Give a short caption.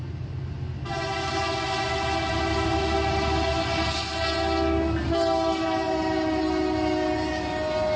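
Horn of a BNSF GP39-2 diesel locomotive sounding the grade-crossing signal.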